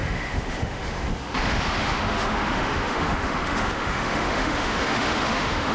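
Street traffic: a car passing at first, then, after an abrupt change about one and a half seconds in, steady road noise with a low rumble.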